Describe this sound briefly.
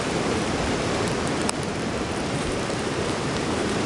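Chicken tikka on skewers sizzling over a charcoal grill as cooking oil is brushed on with a pine-needle brush.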